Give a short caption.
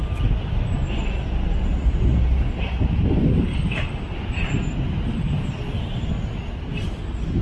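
Car driving slowly on a rough gravel road.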